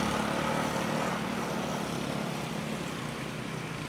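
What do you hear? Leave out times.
Honda CT125 Hunter Cub's single-cylinder four-stroke engine passing by.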